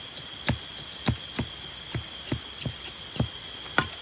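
A machete blade knocking and scraping against a plant stem as its green skin is peeled off, a string of sharp knocks roughly two a second. A steady high insect drone runs underneath.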